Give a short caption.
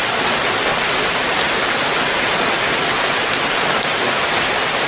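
Steady rain falling on a garden pond and the plants and deck around it, an even, dense patter with a few louder single drop hits now and then.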